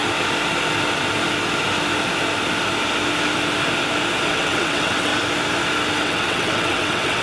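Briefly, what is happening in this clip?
CNC router spindle running while a large-diameter bit mills away the top layer of a three-layer HDPE sign sheet, with the dust collection drawing air through the brush dust shoe.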